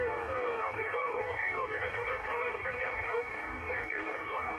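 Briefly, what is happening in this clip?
Another station's voice received over single sideband on a President Lincoln II+ CB radio, coming out of its speaker thin and band-limited. Hiss and a few steady interference tones run underneath.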